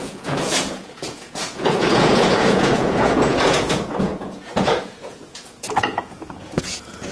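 A plywood machine cart on casters rolling across the shop floor, then several sharp knocks and clicks as it bumps into place against the wall.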